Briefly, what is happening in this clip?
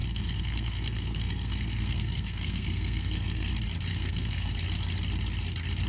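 454 big-block Chevy V8 in a 1953 Chevrolet pickup idling steadily through dual exhausts with SpinTech Pro Street 6000 mufflers, a deep, loud, even exhaust note.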